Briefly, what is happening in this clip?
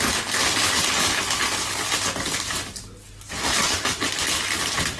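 Packaging being handled and crinkled in a steady crackling run, broken by a few short pauses.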